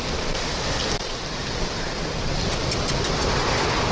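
Wind buffeting the microphone outdoors: a loud, steady low rumble with no clear pitch. A few light clicks about three seconds in.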